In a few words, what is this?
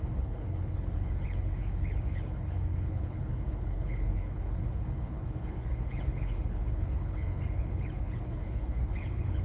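bird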